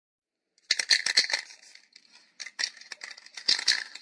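A hard rattle shaken in quick bursts of sharp clicks, starting about a second in and loudest at the start and again near the end.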